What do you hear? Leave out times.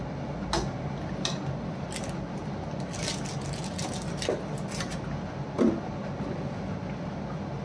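Steel ladle clinking and scraping against a metal karahi as a thick mutton curry is stirred.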